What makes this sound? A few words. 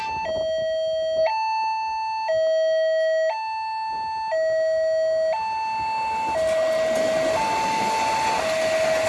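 level crossing alarm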